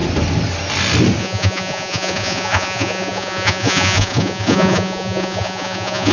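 Cable-handling noises at a workbench: rubber-sheathed cables rustling and scraping as they are pulled from a pile, with scattered clicks of hand tools such as wire strippers, over a steady low hum.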